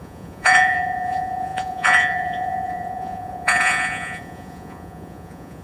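Stemmed wine glasses clinking as they are gathered onto a tray: a light tap, then three clear strikes about a second and a half apart, each leaving a ringing glass tone that slowly fades.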